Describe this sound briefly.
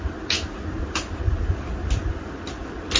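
Plastic screw cap of a Jangsu makgeolli bottle being twisted open, giving about seven sharp clicks at irregular intervals over low handling rumble.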